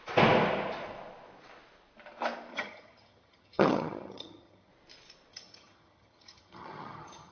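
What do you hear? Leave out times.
Handling noises: scattered knocks and clatters.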